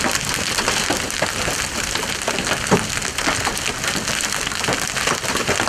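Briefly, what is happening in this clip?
Heavy rain mixed with large hail coming down hard: a steady hiss peppered with frequent, irregular sharp knocks of hailstones striking.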